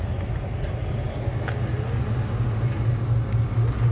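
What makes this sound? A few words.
car engine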